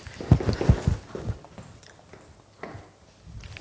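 A few quick footsteps on a hard floor, loudest about half a second to a second in, then a couple of faint scuffs.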